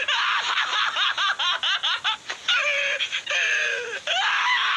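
High-pitched laughter in quick choppy bursts, then two short held cries and a sustained scream near the end.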